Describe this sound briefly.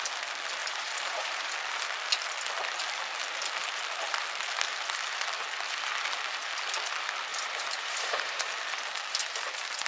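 Steady rain hissing down.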